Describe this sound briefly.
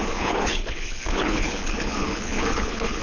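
Mountain bike ridden over a dirt forest trail: tyres rolling on packed earth, with rattles and a few sharp knocks from the bike over bumps.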